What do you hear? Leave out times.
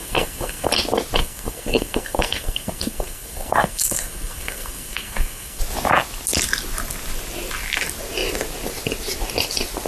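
Biting and chewing a chocolate maritozzo, a soft cream-filled bun: a run of irregular, sharp mouth clicks and smacks, with no break.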